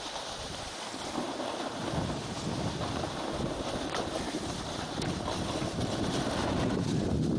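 Wind buffeting the microphone, mixed with skis hissing over snow. The rush grows much louder over the last second or two.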